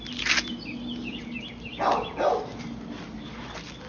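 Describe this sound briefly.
A dog playing tug-of-war with a rope toy, with scuffling on dry dirt and short knocks from feet and paws.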